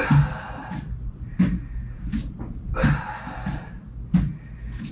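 A woman breathing hard through a plank with shoulder taps: two long, noisy breaths, one right at the start and one about three seconds in, with a few soft taps in between.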